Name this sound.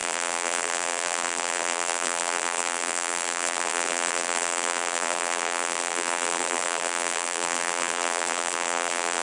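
river rapids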